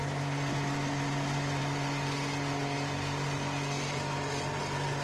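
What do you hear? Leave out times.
Metal-cutting circular cold saw running and cutting through a steel bar clamped in its vise.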